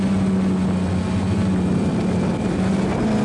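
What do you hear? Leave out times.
Toro 48-inch zero-turn mower engine running steadily under load while mowing.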